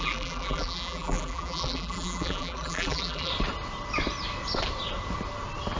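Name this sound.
footsteps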